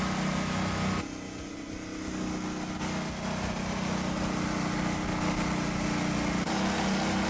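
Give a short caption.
Mud Buddy 35HD surface-drive mud motor running hard, pushing a jon boat along at speed.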